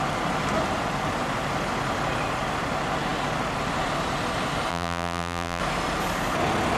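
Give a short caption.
Diesel fire engines idling and running, a steady low engine drone.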